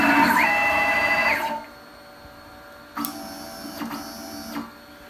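Stepper motors of a 6040 CNC router whining as the machine jogs an axis. The first move is louder, its pitch ramping up and back down within about two seconds; a second, quieter move with a steady whine follows from about three to five seconds in.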